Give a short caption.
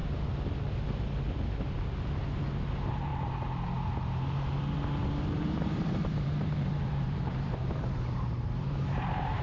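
Car engine working hard through an autocross run, its pitch rising and falling with throttle and gear.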